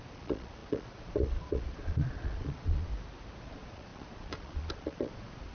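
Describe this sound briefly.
Scattered light taps and clicks from a thin rod moving in a plastic cup of liquid.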